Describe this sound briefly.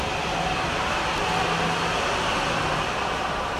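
Jungheinrich EFG 540k electric forklift running.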